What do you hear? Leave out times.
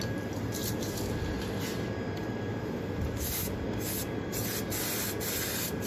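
Aerosol brake cleaner spraying in repeated hissing spurts.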